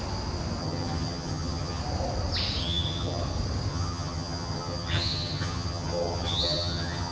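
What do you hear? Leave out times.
Forest ambience: a steady high insect drone.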